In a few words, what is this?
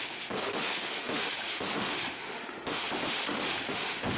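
machine gun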